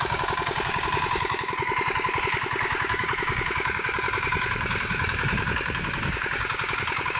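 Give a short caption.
Small engine of a walk-behind power weeder running steadily while it works the soil between crop rows.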